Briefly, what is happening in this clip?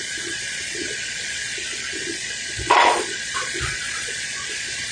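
Kitchen tap running steadily into a sink while bowls and utensils knock and clatter as they are washed.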